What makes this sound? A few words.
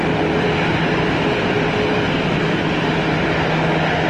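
jet engine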